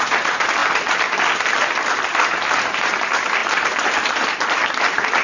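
Studio audience applauding steadily after a joke's punchline.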